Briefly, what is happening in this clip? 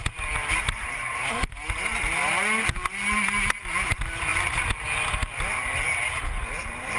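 Motocross bike engine revving up and down as it accelerates and backs off around a dirt track, with rumbling wind noise on the microphone.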